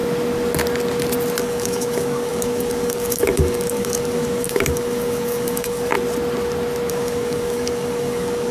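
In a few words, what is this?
plastic beads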